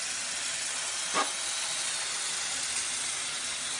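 Kitchen tap running in a steady hiss, its stream pouring onto a sink full of small fish. One brief sharp sound about one and a half seconds in.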